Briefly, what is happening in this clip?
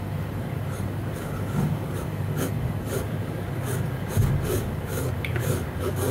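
Pencil scratching on sketchbook paper in many short strokes.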